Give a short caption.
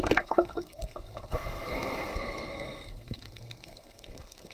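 Scuba diver breathing through a regulator, recorded underwater.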